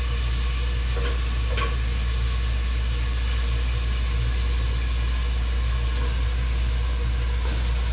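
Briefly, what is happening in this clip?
Garlic and onion sautéing in oil in a stainless steel pot on a gas burner, sizzling steadily while a wooden spatula stirs them, over a steady low hum.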